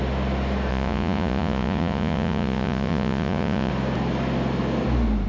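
Kubota BX23S subcompact tractor's three-cylinder diesel engine running at a steady speed, dropping in pitch about four and a half seconds in as the throttle comes back, then running on at the lower speed.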